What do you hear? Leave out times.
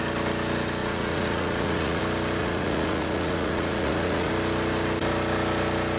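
Military diesel generator engine running steadily and evenly right after starting, with its spark arrestor removed from the exhaust; it runs without the bogging and crackling that the arrestor's back pressure caused.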